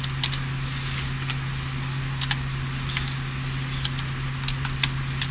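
Scattered, irregular keystrokes on a computer keyboard as login details are typed in, over a steady low hum.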